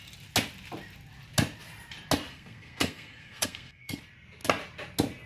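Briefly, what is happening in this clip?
Machete chopping the husk off a young coconut.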